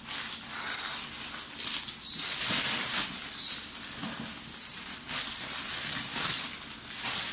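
Clear plastic bag around a monitor crinkling and rustling as hands pull and smooth it, in irregular bursts about once a second.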